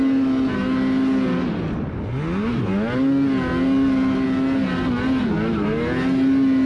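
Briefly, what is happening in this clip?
Snowmobile engine held at high revs on a steep uphill climb, its pitch dipping and recovering several times as the throttle eases and reopens.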